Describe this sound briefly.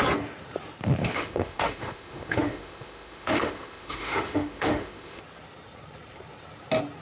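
Metal spatula scraping and clinking against a metal pan as it stirs thick grated-carrot halwa and milk, in irregular strokes.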